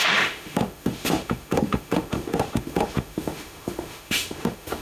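Clutch plates of a John Deere 310D reverser forward clutch pack clicking against each other and the snap ring as they are pushed back and forth by hand, checking the pack's remaining play. The clicks are light and irregular, two or three a second.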